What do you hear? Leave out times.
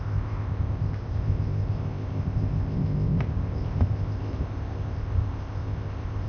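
Outdoor ambience: an insect chirps in short, high, rapid trills that repeat in groups, over a steady low rumble.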